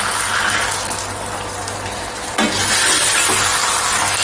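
Egg masala sizzling in a stainless steel pan on a low flame while a steel spoon scrapes under the eggs to loosen them from the bottom. A sharp knock of the spoon against the pan comes a little past halfway, with a lighter one about a second later.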